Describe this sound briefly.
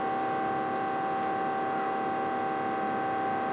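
Airbus A350's Rolls-Royce Trent XWB turbofan engines in the climb after takeoff, heard inside the cabin: a loud steady drone carrying a strong, unchanging whine of fan tones.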